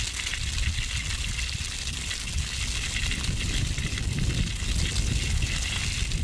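Water running steadily from an open yard hydrant and splashing onto the ground as the system is flushed to draw chlorinated water through after shock-chlorinating the well.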